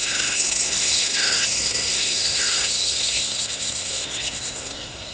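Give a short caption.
Cicadas singing.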